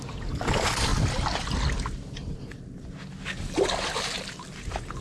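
A hooked bass splashing and thrashing at the water's surface while being fought on the line, in two bursts, about half a second in and again about three and a half seconds in. Wind rumbles on the microphone.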